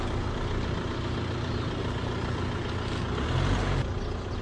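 Land Rover Discovery Sport's engine idling steadily, heard from outside the open driver's window.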